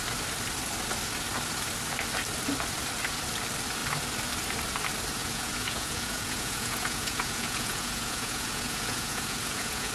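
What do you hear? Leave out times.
Batter-coated chicken gizzards frying in hot oil in a pan: a steady sizzling hiss with scattered sharp pops and crackles.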